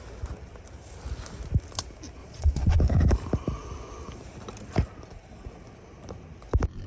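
Footsteps through dry grass and brush, uneven, with the loudest cluster of steps about two and a half seconds in. Just before the end the sound cuts to a steady low hum.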